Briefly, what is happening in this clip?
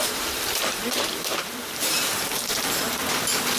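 Water gushing and streaming out of a red plastic colander of rinsed noodles as it is lifted from a basin of water and left to drain.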